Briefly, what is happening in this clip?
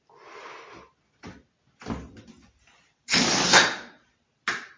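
A rubber balloon being blown up with long breaths.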